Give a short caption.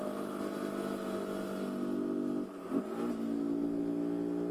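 Zontes G1 125's single-cylinder four-stroke engine running under way, its pitch sinking as the throttle eases and climbing again as it pulls.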